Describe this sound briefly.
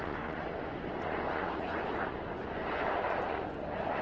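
Military turbine helicopter flying in a display.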